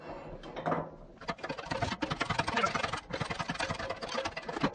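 Hydraulic shop press being worked to push a press-fit sprocket flange off a motorcycle camshaft: a rapid metallic rattling clatter that starts about one and a half seconds in, after a few separate knocks.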